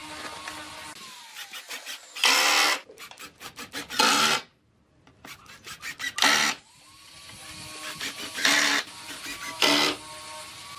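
Woodworking tool work on pine: a power-tool motor hums, winds down just over a second in and spins back up around seven seconds in. Over it come about five loud rasping strokes of roughly half a second each, with runs of quick clicks between them.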